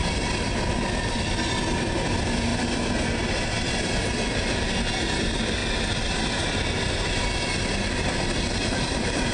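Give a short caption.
Empty CSX coal cars rolling past at close range: a steady, unbroken rolling noise of steel wheels on the rails.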